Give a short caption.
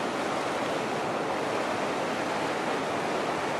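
Whitewater river rapids rushing: a loud, steady, unbroken sound of churning water.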